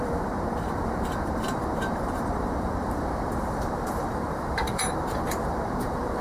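Steady background hum with a few light taps, then a sharp metallic clink with a brief ring about five seconds in as a ratchet wrench is picked up off the wooden board.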